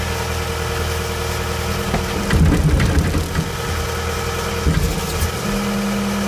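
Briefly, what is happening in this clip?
John Deere 318 skid steer's diesel engine running steadily under load.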